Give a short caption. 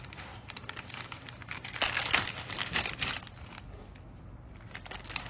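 Thin clear polyethylene zip-lock bags of plastic model-kit parts crinkling as they are handled and pulled open.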